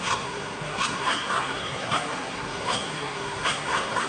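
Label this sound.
dog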